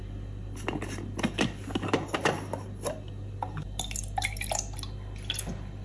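Clicks and knocks of a plastic cup lid and its whisk plunger being handled and set down on a stone countertop, with milk pouring into the plastic cup.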